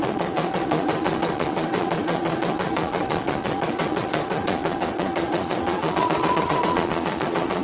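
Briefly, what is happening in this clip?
Computerized embroidery machine stitching out a design on hooped fabric, running smoothly on a test run: fast, even needle strokes with a motor whine.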